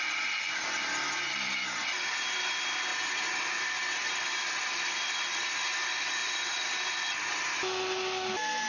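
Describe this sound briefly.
Band saw running and cutting through a wooden board, a steady saw noise with a fixed motor whine.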